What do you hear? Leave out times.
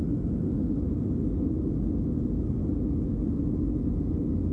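Steady low-pitched cabin noise inside a Boeing 737-800 during the climb, from its CFM56-7B turbofan engines and the airflow over the fuselage, heard from a window seat.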